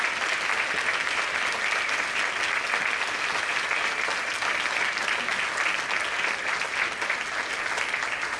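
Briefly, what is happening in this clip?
Audience applauding.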